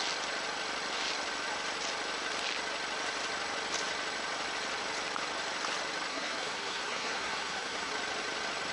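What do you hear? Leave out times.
Distant Union Pacific diesel locomotives of an approaching eastbound freight train, running as a low, steady drone, with a few faint clicks.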